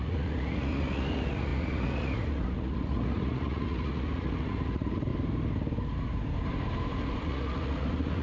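Triumph Tiger 900 GT motorcycle's three-cylinder engine running steadily while riding, with a brief high whine that rises and falls about half a second in.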